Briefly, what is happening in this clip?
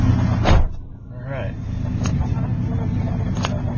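2004 Ford F-150's V8 engine, just started, idling steadily as heard from inside the cab.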